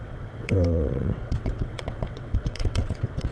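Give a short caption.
Typing on a computer keyboard.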